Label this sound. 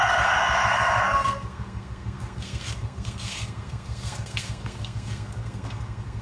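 rooster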